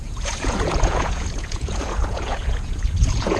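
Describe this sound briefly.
Kayak paddle strokes.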